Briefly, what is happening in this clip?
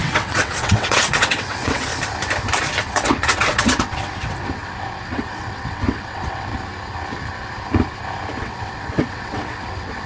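Bendix 7147B front-loading washing machine in its wash phase.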